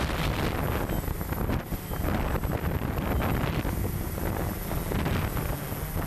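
Quadcopter's electric motors and propellers buzzing steadily with a low hum, picked up by the camera mounted on the drone, with wind buffeting the microphone.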